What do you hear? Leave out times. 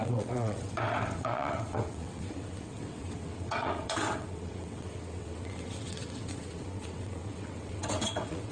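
Metal tongs clacking and scraping on a wooden cutting board while pieces of grilled barbecue chicken are handled, in several short bursts of clatter over a steady low hum.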